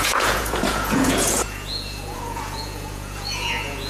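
A few brief scuffling noises end suddenly with a cut. Then faint bird calls follow: short clear whistled notes, some high and some lower, repeating every second or so, with one rising chirp near the end.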